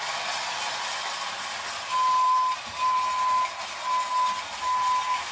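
Marx clockwork toy train running on tinplate track, its wound spring motor and tin wheels making a steady, even rushing noise. From about one and a half seconds in, a steady whistle-like tone toots four times, each about half a second long.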